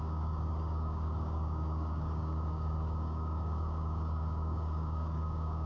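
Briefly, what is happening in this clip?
Cessna 172's piston engine and propeller droning steadily, heard inside the cockpit in flight.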